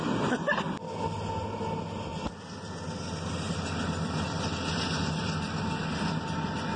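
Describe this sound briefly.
Steady low rumble of idling vehicle engines, heard from inside a car's cabin. A faint, steady high ringing tone runs through it, from the railroad crossing bell sounding with the barrier arms down.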